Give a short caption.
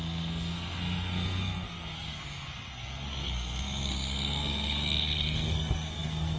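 GMC General semi truck's diesel engine running under load as it hauls a full hopper-bottom trailer of wheat.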